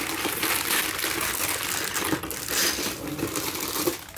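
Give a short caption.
Packaging of a toy dollhouse kit crinkling and rustling as parts are taken out: plastic bags of parts and the cardboard box and paper insert, in irregular rustles with a few sharp crackles.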